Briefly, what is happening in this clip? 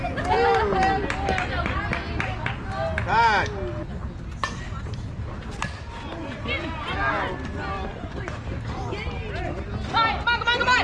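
Players' voices shouting and calling across a softball field.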